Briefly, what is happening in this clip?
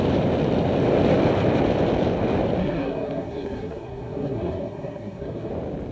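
Wind rushing over a helmet camera's microphone on a bicycle descent.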